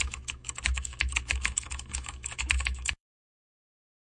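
Computer keyboard typing: a quick run of keystrokes as a terminal command is typed and entered. It stops abruptly a little after three seconds in.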